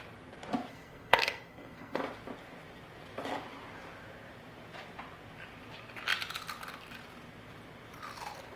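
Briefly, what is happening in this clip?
A hand rummaging in a Pringles can.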